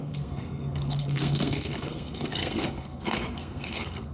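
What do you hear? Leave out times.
Crisp, hollow fried fuchka shells cracking and crunching as fingers break them open.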